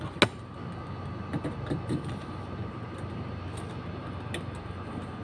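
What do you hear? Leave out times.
Hands handling control wires at a relay socket.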